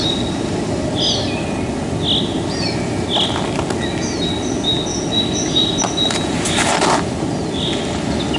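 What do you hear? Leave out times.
Small songbirds calling, short high notes repeated again and again, over faint outdoor background noise.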